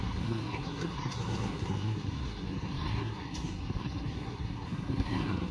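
Engine of a motorcycle-based mini farm vehicle (bike tool) running steadily as it is driven across a dirt yard, a low even rumble.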